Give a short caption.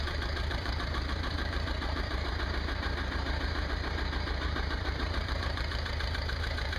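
Belarus 250 tractor's air-cooled two-cylinder diesel idling steadily with an even, fast pulse, warming up shortly after a cold start in freezing weather.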